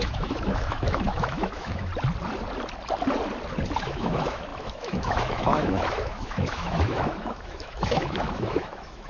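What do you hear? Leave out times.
Kayak paddle strokes and water splashing and rippling around the hull on a choppy stretch of river with small waves.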